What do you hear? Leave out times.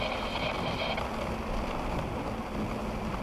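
Steady hiss of heavy rain falling in a thunderstorm.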